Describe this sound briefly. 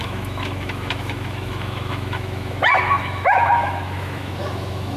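A dog barking: a pair of barks.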